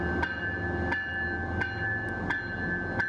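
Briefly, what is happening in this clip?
A train passing: a steady rumble with a low hum.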